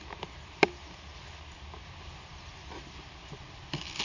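Knife chopping an onion into big chunks: two sharp strikes, one at the start and one about half a second in, with a few fainter taps, and a brief rustle near the end.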